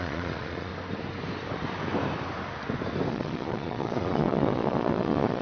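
Strong wind rushing over the phone's microphone while cycling, a steady loud noise that swells a little in the second half.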